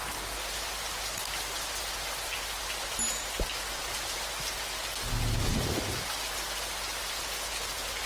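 Steady patter of rain, with scattered drips and a brief low rumble about five and a half seconds in.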